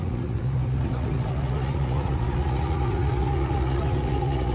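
Hennessy Venom F5's twin-turbo V8 idling steadily.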